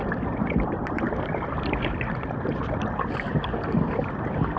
Recorded with a pair of JrF D-Series hydrophones and a Marantz PMD661
TX, USA, 12 December 2015